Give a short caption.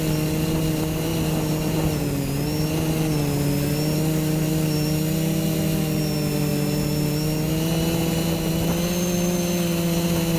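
Spidex v3 FPV quadcopter's motors and propellers whining steadily in flight, the pitch drifting gently up and down with the throttle.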